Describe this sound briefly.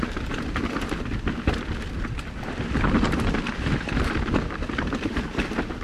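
Mountain bike riding down a rocky trail: tyres crunching over loose rock and the bike clattering, with frequent short knocks and rattles over a steady low rumble of wind on the microphone.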